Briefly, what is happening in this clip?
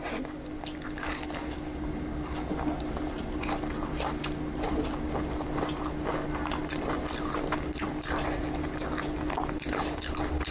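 Pani puri being eaten: crisp hollow puri shells cracking and crunching as they are bitten, with wet chewing between bites, over a steady low hum.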